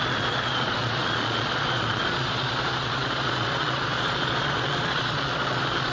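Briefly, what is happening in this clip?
FPV model aircraft's motor and propeller running steadily in flight, heard through the onboard camera: a constant drone with a high whine that wavers slightly in pitch, under a steady rush of air.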